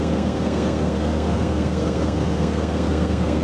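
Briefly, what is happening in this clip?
Aircraft engine noise heard inside the cabin in flight: a steady hum with several held low tones over a rushing hiss.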